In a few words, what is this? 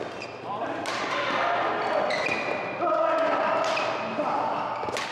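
badminton racket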